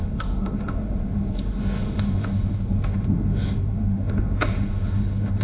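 Scattered light clicks and taps from wire ends and a screwdriver being worked at the screw terminal block of a door-lock power supply, with a short scrape about two-thirds of the way in, over a steady low hum.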